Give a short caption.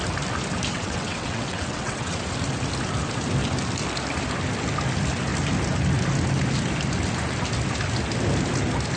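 Steady rain falling.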